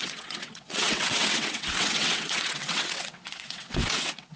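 Clear plastic bag crinkling as a foam RC model wing wrapped in it is handled, with a single thump about three and a half seconds in as the bagged wing is set down on the table.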